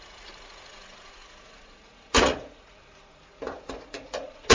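Car bonnet of a Honda Freed slammed shut with a loud bang, followed by a few lighter knocks and a second loud bang near the end.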